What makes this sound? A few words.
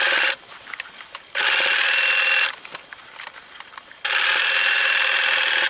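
sewing machine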